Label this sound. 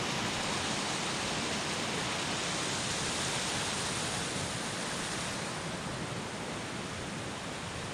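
creek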